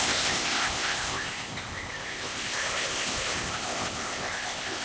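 Lake Michigan surf breaking and washing on a sandy beach, a steady rush that swells and eases slightly, with wind rumbling on the microphone.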